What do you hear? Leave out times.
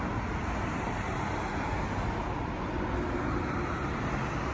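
Steady outdoor background noise: a low, wavering rumble under a broad hiss, with no distinct events.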